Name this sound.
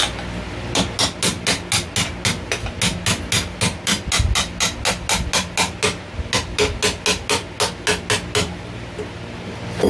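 hammer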